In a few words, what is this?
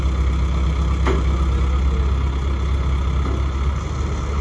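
truck engine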